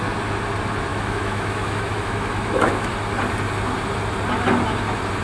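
Hydraulic excavator's diesel engine running steadily with a low drone, with a few short, sharp sounds about halfway through.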